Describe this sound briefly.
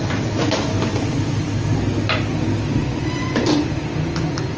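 Wooden rolling pin rolling dough on a glass tabletop, with a few sharp knocks and clicks of the pin and dough against the glass.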